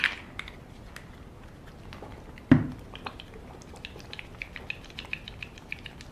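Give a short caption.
Gel glue bottle and its plastic packaging being opened by hand.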